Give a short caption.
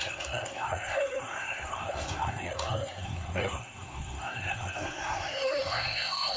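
Voices talking in the background, with small clicks of metal parts being handled.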